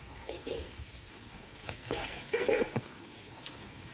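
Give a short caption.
Steady high hiss.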